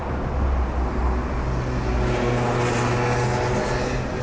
Dvorakova ulica, Maribor, Slovenia - corners for one minute
one minute for this corner - dvorakova ulica, yard